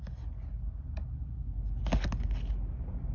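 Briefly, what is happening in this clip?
Thick playing cards being fanned and slid apart in the hands: a scatter of small clicks and snaps as the card edges rub and flick.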